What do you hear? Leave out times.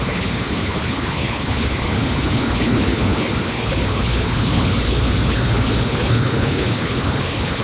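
Heavy rain falling steadily.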